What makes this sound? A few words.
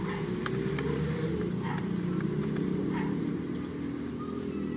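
screwdriver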